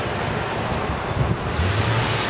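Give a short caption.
Steady wind rushing over the microphone, with a faint low hum that comes and goes.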